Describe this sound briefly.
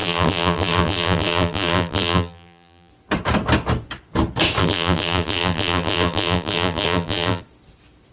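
1960s Royal Tab-O-Matic manual typewriter being typed on: fast runs of key and typebar strikes in bursts, with short pauses between them.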